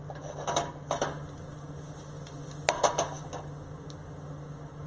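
Stainless steel sauté pan clanking on a gas stove grate as it is handled: a few sharp metallic knocks in two pairs, about half a second in and about two and a half seconds in, over a steady low hum.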